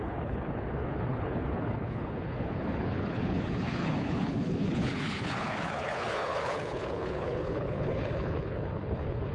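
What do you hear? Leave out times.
Saab 37 Viggen's Volvo RM8 afterburning turbofan at full afterburner on a takeoff run.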